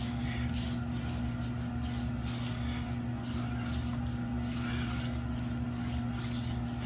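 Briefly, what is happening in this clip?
Face being rinsed at a sink by hand: soft splashing and rubbing of water on the skin over a steady low hum.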